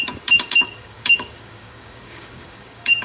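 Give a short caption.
USB cable testing machine giving short, sharp clicking beeps at irregular intervals.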